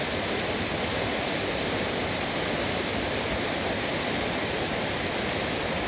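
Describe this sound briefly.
Whitewater rapids of a small waterfall pouring over and between rocks: a steady, even rush of fast-flowing water that holds at one level throughout.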